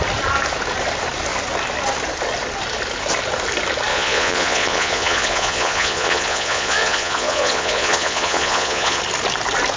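Steady trickling, running water, with faint voices in the background.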